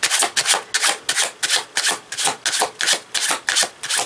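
A deck of tarot cards being shuffled by hand, packets of cards striking together in a steady run of about five short snaps a second.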